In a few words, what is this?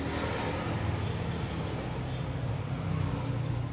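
vehicle engine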